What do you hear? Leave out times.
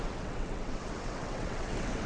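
Gulf surf breaking and washing up the sand, with wind buffeting the microphone.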